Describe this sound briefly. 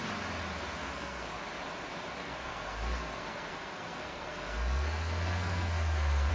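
UAZ-469 engine revving in repeated surges.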